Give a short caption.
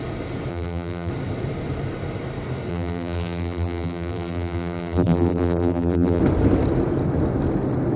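Road and engine noise inside a moving car's cabin.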